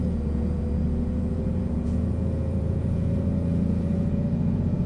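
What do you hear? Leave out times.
Mercedes-Benz O 530 G Citaro articulated bus with a ZF gearbox accelerating under power.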